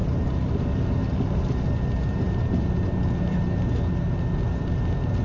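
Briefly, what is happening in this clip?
Airplane cockpit noise during the landing roll: a loud, steady rumble of the engines and the wheels on the runway.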